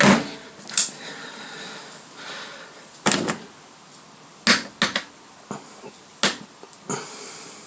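A loud knock, then a scattered run of sharp clicks: the Indesit dishwasher being shut and its programme dial and buttons being worked to start a run.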